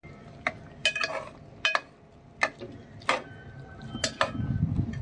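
Steel spoon knocking against an aluminium cooking pot, about eight separate clinks spread over several seconds, some ringing briefly. A low rumble of the phone being handled comes in near the end.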